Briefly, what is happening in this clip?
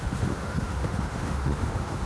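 Hoofbeats of a herd of coloured cob horses and foals trotting over grass.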